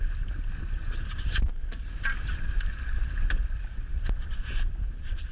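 Wind rumbling on the microphone and water rushing along the hull of a Dart 18 sailing catamaran under way, with a few sharp knocks, the loudest about a second in.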